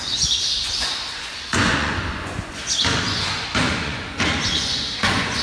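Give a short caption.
Basketball bouncing on a concrete floor, each bounce echoing in the large, hard-walled bay.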